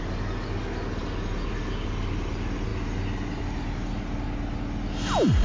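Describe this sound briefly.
Steady street traffic noise from vehicles on the road.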